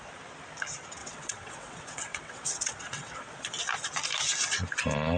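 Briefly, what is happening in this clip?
Colour paper being handled and creased.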